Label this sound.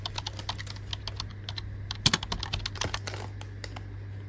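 pouring water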